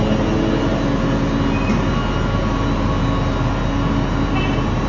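Engine of the rigging machine carrying a heavy steel furnace, running with a steady low drone.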